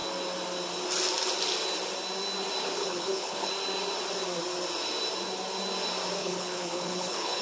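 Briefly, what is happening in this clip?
Upright bagless vacuum cleaner running over shag carpet, its motor humming steadily.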